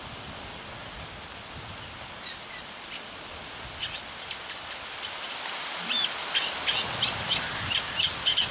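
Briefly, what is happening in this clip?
Eurasian oystercatchers piping.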